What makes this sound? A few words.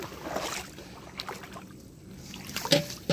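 water splashing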